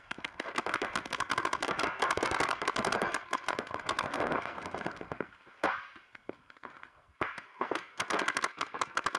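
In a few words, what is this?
paintball marker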